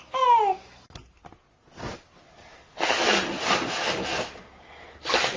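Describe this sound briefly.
Babies laughing hard in a string of short clips.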